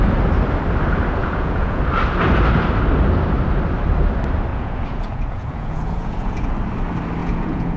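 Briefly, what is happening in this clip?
Steady rumble of road traffic.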